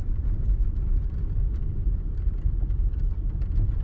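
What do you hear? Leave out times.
Car driving along a gravel forest track, heard from inside the cabin: a steady low rumble of tyres and engine with faint scattered ticks.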